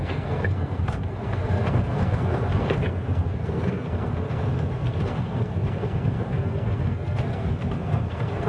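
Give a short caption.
Diesel engine of a small 600 mm narrow-gauge locomotive running steadily, heard close up from its bonnet beside the exhaust stack.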